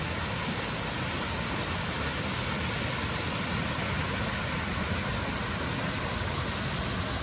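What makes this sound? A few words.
river water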